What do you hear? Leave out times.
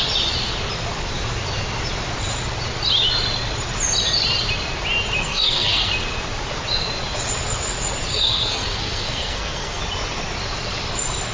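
Outdoor nature ambience: songbirds chirping and twittering on and off, over a steady low background rumble.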